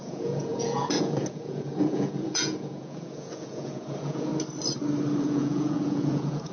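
Tableware clinking at a dining table: three sharp clinks of cutlery, dishes or glass, about a second or two apart, over a low steady hum of room noise.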